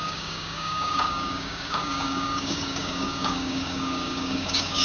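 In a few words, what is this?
back-up alarm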